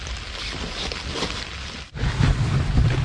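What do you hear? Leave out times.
Steady rain falling, with an occasional sharp drip tick.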